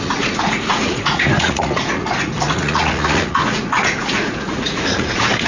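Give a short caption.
Puppies scuffling and playing on a plastic grid floor and blankets: a steady run of small clicks, scratches and rustles.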